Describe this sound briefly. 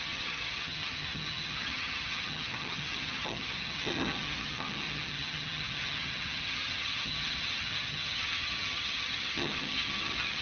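PET sheet extrusion line running: a steady machine hiss with a few faint steady tones underneath.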